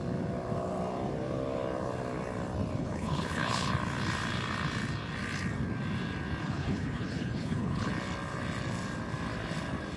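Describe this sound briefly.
Paramotor (powered paraglider) engine and propeller running in flight, its pitch rising and falling with the throttle.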